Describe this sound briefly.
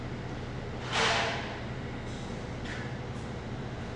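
Low, steady machine hum in a workroom.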